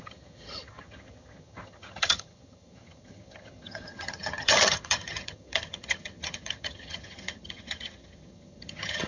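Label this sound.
handling noise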